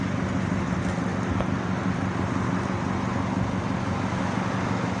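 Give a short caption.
A car's engine running with a steady hum under road-like noise.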